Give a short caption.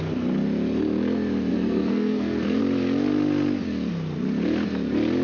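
Quad ATV engine being ridden hard.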